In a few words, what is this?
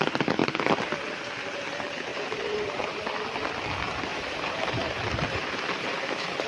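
rain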